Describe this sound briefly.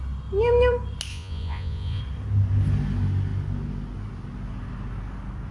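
A person snapping their fingers.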